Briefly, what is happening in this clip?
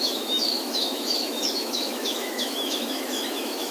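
Birds chirping and trilling over a steady rushing background noise.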